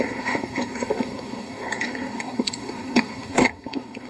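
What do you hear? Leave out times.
Gloved hands and the climber's body scraping and knocking against tree bark while climbing a trunk: scattered rubbing and small clicks.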